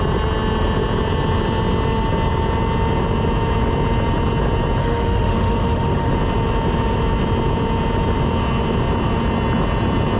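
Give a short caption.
Single-cylinder 125cc two-stroke TaG kart engine under full throttle.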